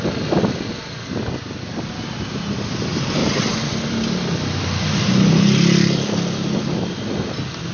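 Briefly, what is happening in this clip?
Road noise on a moving motorcycle: wind rumbling on the microphone under a vehicle engine's drone.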